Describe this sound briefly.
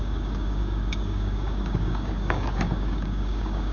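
A few faint knocks and scuffs from a cased harp on a wheeled dolly being handled and shifted, over a steady low rumble.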